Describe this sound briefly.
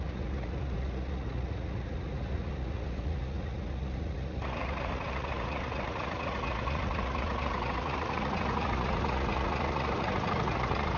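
Scania R truck's diesel engine idling steadily.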